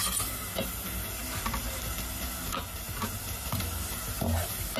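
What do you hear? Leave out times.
Metal spoon stirring orzo in a stainless steel pot, scraping and clinking irregularly against the pot, over a steady sizzle of oil as the orzo toasts.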